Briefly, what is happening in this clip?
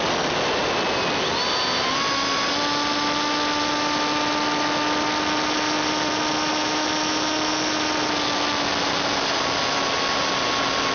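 Brushless electric motor and 6x4 pusher propeller of a Funjet model plane in flight, whining at a steady pitch.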